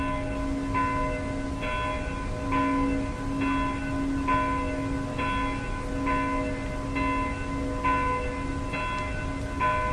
Ellend, Hangfarm, Magyarország - Meadow silence with bells of the surrounding villages
Pre-autumn silience evening with 7 o'clock bells of the village Ellend (400m) and then of the village Berkesd (3000m). We have dinner every day at 7pm, so this bell is also a sign of it.
(Bells are ringing also the next day 8am when someone from the village dies.)
This place is going to be a location for artificial soundscapes under the project name Hangfarm (soundfarm).